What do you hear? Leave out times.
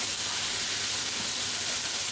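Strips of pork sizzling steadily in a hot frying pan as they are stir-fried: an unbroken, loud hiss.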